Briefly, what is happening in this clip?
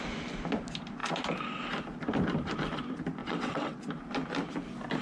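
Irregular light clicks and taps of hands working a screwdriver and small screws while fitting the tail fins to a foam RC jet.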